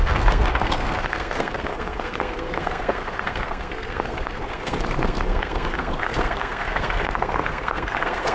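Riding noise from an electric scooter: wind rumbling on the microphone under a dense, continuous crackle and rattle, with a faint whine in the middle.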